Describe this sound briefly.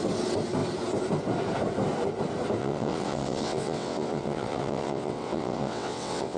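Kintetsu 21000 series Urban Liner Plus limited express electric train running along the platform, its wheels clattering steadily over the rails.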